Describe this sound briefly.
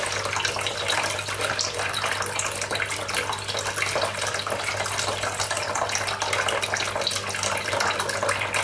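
Tabletop cement waterfall fountain running.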